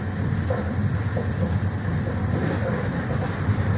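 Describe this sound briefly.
Train running along the track, heard from inside the carriage: a steady low rumble of wheels and rails with scattered light clicks and knocks.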